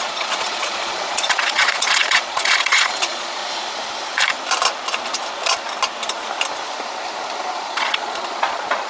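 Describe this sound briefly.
Small twig-and-shaving fire crackling in a homemade tin-can woodgas stove: faint, irregular sharp snaps and pops, some in quick clusters, over a soft hiss.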